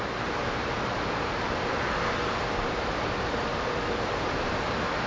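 Steady outdoor background rush, even and unbroken, of the kind made by distant road traffic or wind, with a brief dropout right at the start.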